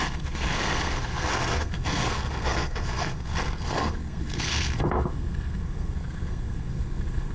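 A sheet of paper rustling and sliding across a tabletop in a series of brushing strokes, ending in one sharper rustle about five seconds in. After that only a faint low hum remains.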